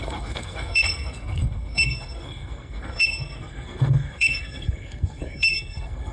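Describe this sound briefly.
Handheld metal detector beeping.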